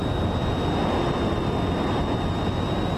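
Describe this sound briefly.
FMS P-51 Mustang 1450mm electric RC plane in flight, heard from on board: a steady high whine from the motor and propeller over heavy wind noise on the microphone.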